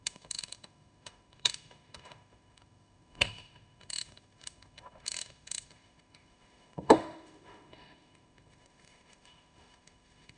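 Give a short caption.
Socket ratchet clicking in short bursts and clacking against metal while a 10 mm hex bolt on a pit-bike engine is worked loose. There are sharp knocks.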